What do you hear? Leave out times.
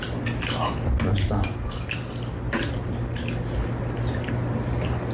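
Metal spoons and chopsticks clinking and scraping against ceramic bowls during a meal, as scattered light clicks.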